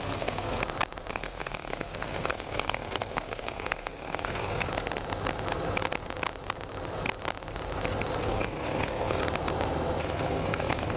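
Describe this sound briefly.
Car driving along a snow-covered road, heard from inside the cabin: a steady low rumble with a dense fine crackle from the tyres on the snow, under a steady high-pitched whine.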